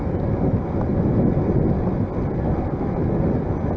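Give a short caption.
Wind buffeting the camera microphone of a moving bicycle, a steady gusting rush, with the rumble of the tyres on a cracked asphalt path and a few faint knocks.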